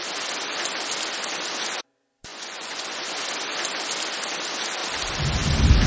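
Steady rain hiss that cuts out briefly about two seconds in, then a low rumble of thunder swelling up near the end.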